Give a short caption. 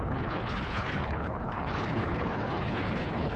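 Loud, steady rush of wind buffeting a helmet-mounted camera's microphone in paramotor flight, with the paramotor engine running underneath.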